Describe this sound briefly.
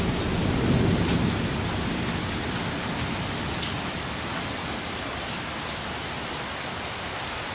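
Heavy rain falling steadily, with rumbles of thunder.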